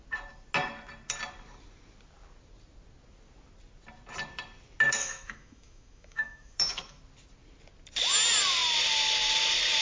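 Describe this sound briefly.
Handheld power drill drilling out a broken brass carburetor jet: a few light clicks and taps.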